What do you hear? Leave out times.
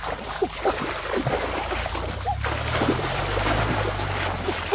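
Shallow muddy pond water splashing and sloshing without a break as a person wades and thrashes through it with arms and legs.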